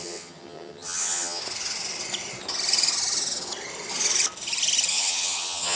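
Four-week-old barn owl chicks giving their hissing, rasping begging calls: a run of long hisses, one after another with short breaks between them.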